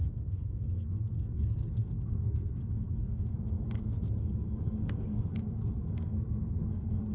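Steady low rumble of a car's engine and tyres, heard from inside the moving car's cabin, with a few light clicks near the middle.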